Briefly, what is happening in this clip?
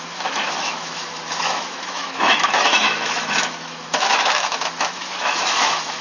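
Caterpillar 345C L excavator's pulverizer jaw crushing reinforced concrete: irregular crunching and cracking as the concrete breaks, with chunks and rubble clattering down. Under it runs the steady hum of the excavator's engine.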